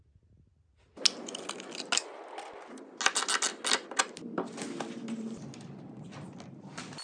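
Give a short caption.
Clicks and metallic clatter of a Festool plunge router being handled as a router bit is fitted into its collet, in irregular bursts.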